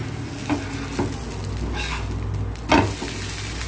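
Thin batter sizzling steadily as it fries on a hot black iron tawa, with a few light taps and a sharper click about three seconds in.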